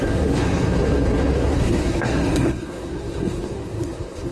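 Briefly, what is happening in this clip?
Outdoor street background noise: a steady low rumble with wind on the microphone.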